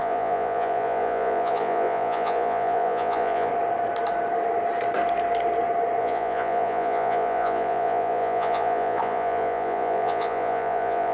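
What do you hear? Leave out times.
Laptop keyboard keys tapped in short, irregular bursts of sharp clicks, over a faint steady hum.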